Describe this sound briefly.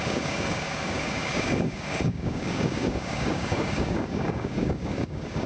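Krupp truck-mounted crane's diesel engine running steadily under load as it hoists a tall wall panel.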